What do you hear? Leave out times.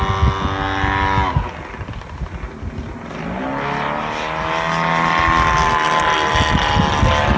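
Fokker aircraft's engine and propeller droning overhead during aerobatics, its pitch slowly rising and falling with the manoeuvres.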